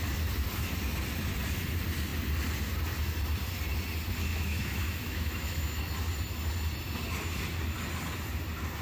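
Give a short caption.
Loaded tank cars of a freight oil train rolling past: a steady rumble of steel wheels on rail.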